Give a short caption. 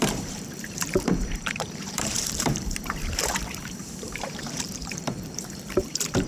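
Canoe paddles dipping into lake water.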